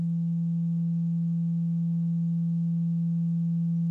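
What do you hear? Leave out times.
Steady low pure tone.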